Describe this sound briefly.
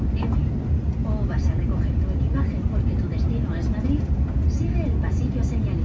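Steady low rumble of an Airbus A330's cabin noise during descent, engine and airflow noise heard from a passenger seat.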